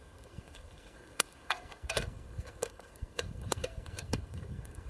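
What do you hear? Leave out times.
Small metal camp cookware handled at a campfire: a string of light clicks and clinks, a few with a short metallic ring.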